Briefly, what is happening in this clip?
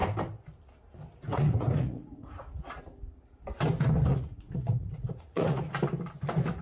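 Heavy thuds and bangs on a stainless-steel washing-machine drum as it is worked loose for scrap: about seven irregularly spaced blows, each with a short ring after it.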